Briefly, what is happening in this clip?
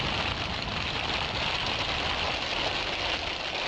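Thin waterfall streaming down a wet rock face, its water spattering and splashing on the rock in a steady, even hiss.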